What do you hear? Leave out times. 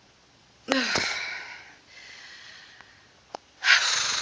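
A woman's two heavy breaths out.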